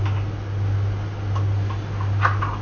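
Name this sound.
cooking pot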